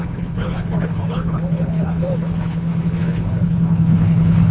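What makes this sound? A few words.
boat engine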